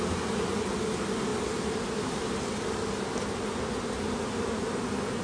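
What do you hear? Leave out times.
Swarm of honey bees buzzing steadily as it is hived.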